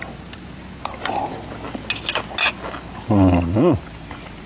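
A person chewing a mouthful of salad, with scattered small wet clicks, then a short 'mmm' of approval about three and a half seconds in, its pitch rising and then falling.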